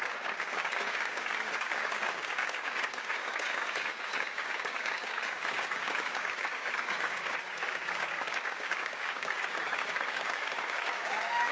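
Large theatre audience applauding steadily, a dense crackle of many hands clapping. Near the end a held whoop from someone in the crowd sounds over the clapping.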